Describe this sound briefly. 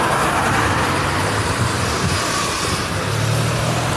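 Road traffic heard from a bicycle.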